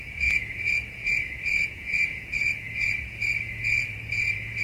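A cricket chirping faintly and evenly, about two or three chirps a second.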